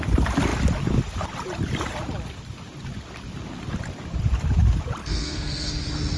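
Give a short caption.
Wind buffeting the microphone over rippling lake water, in uneven low gusts.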